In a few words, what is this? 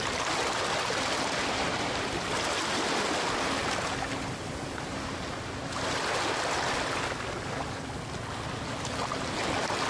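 waves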